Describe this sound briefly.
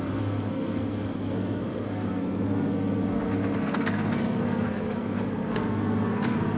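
RiverCat ferry's engines running with a steady low drone while under way, over an even hiss of wake and wind.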